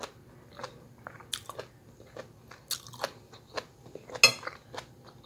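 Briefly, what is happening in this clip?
A person chewing a mouthful of stew close to the microphone.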